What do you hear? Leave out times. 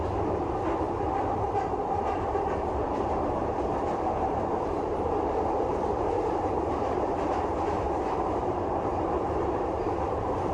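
Glasgow Subway train heard from inside the carriage as it runs through the tunnel: a loud, steady rumble of wheels on rails.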